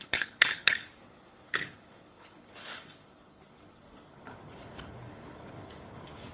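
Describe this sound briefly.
Sledgehammer blows on a handled top tool held against red-hot steel on an anvil.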